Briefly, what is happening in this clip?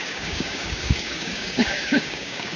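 Hot-spring water running and trickling over rocks in a shallow channel, a steady watery rush.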